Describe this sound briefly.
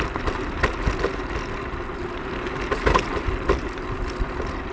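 Techlife X7S electric scooter being ridden: steady rolling and running noise with a faint steady hum, and frequent small knocks and rattles as it goes over bumps.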